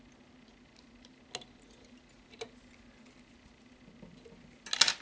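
Small clicks and taps of fly-tying tools handled at the vise during a whip finish: two faint ticks, then a quick cluster of sharper clicks near the end, over a steady low hum.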